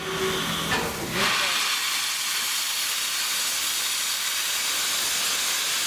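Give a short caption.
LMS Princess Coronation Class steam locomotive 'Duchess of Sutherland' pulling away with its cylinder drain cocks open.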